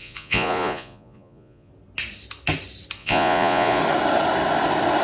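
Handheld kitchen blowtorch being lit: the igniter clicks five times, with a brief hiss of gas after the second click. A bit over three seconds in the flame catches and then burns with a steady hiss.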